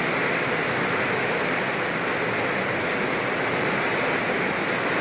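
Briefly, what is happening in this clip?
Heavy rain pouring onto a wet road and grass, a loud, steady, even hiss.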